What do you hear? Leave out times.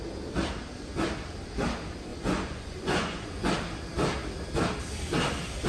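Steam locomotives 3801 and 3526 running tender-first past at close range, with a steady hiss of steam.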